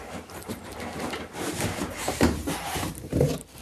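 Cardboard carton being slid up and off a boxed PC case: cardboard scraping and rustling against foam and plastic, with a couple of dull thumps about two and a half and three and a half seconds in.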